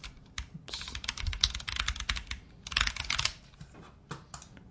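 Typing on a computer keyboard: a quick flurry of key clicks lasting about two and a half seconds, then a few scattered keystrokes near the end.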